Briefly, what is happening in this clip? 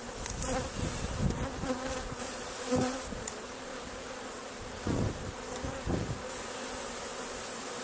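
Honeybees buzzing in numbers at a hive entrance: a steady hum, with frequent louder swells as single bees fly close past.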